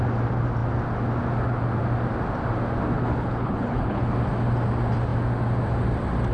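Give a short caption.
City street traffic with a steady low engine hum from a nearby vehicle.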